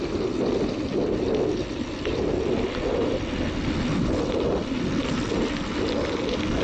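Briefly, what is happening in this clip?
Wind buffeting the microphone over the rumble of a mountain bike's tyres rolling along a dirt road.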